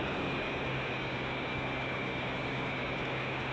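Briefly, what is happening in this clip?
Hobbyzone Super Cub RC plane's electric motor and propeller whining, heard from a camera riding on the plane, over heavy wind rush; the whine's pitch drifts up and down with the throttle.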